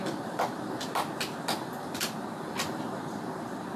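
A spoon clicking against a plate about five times, roughly half a second apart, while eating.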